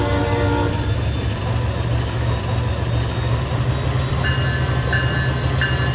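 Sound decoder of an H0 model GE ES44AC diesel locomotive playing through its small speaker. The multi-note air horn stops about half a second in, leaving the diesel engine running with a low rumble that rises slightly. About four seconds in, the locomotive bell starts ringing, about every two-thirds of a second.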